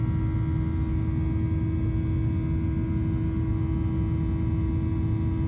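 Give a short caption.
Boeing 737-800's CFM56-7B jet engines heard from inside the passenger cabin: a loud, steady rumble with a strong hum.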